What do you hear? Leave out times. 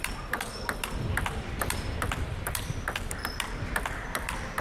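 Table tennis ball striking paddles and table in a long back-and-forth warm-up rally.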